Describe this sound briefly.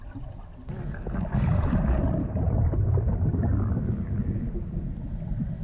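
Muffled underwater rumble and bubbling picked up by a diver's camera.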